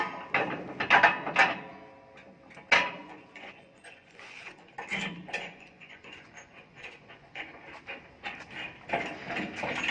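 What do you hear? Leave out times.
Irregular metal clanks and clinks as the steel mould parts of a concrete block machine are handled and fitted by hand, some knocks ringing briefly.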